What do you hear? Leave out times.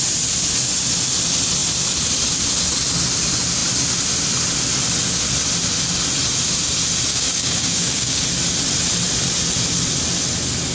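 A bath bomb fizzing as it dissolves in a bowl of water.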